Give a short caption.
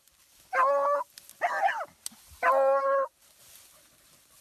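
Hunting hound baying on a scent trail.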